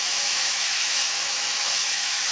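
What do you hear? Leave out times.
CO2 dry-ice snow jet cleaner blasting a tray of drive IC chips: a loud, steady hiss of gas and snow from the nozzles.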